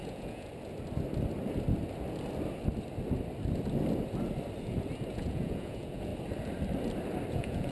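Wind buffeting a helmet-mounted camera's microphone, mixed with a BMX bike's tyres rolling fast over a packed dirt track: a loud, rough rumble with a couple of sharper knocks about one and a half and two and a half seconds in.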